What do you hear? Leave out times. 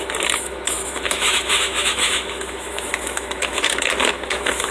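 A white plastic poly mailer bag crinkling as it is handled and cut open with scissors, in irregular rustles and snips.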